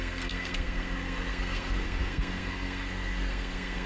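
Boat's outboard motor running steadily at cruising speed, with water rushing along the hull. A few light clicks sound about half a second in.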